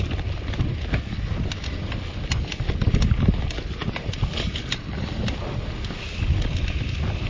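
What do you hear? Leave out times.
Polygon Bend R2 gravel bike ridden over a bumpy grass single track: wind buffeting the microphone over tyre rumble, with frequent small rattles and knocks from the bike jolting over the ruts.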